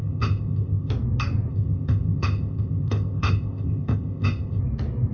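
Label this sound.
metronome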